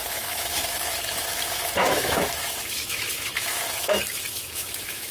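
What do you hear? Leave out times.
Food sizzling in a hot pan, a steady hiss broken by a few sharp clinks of a utensil against the pan.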